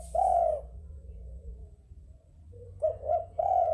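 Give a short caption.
Spotted dove (tekukur) cooing.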